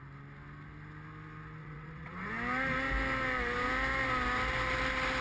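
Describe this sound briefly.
Ski-Doo 800R's two-stroke twin running steadily at low speed.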